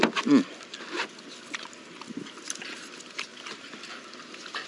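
Small terriers being fed cantaloupe. A short rising-and-falling vocal sound comes near the start, then light scattered clicks and rustles from the dogs moving on dry leaves and a plastic tray being handled.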